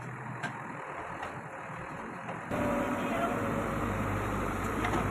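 Diesel engines of a backhoe loader and a stuck truck running steadily. About two and a half seconds in, the sound jumps abruptly louder, with more low rumble.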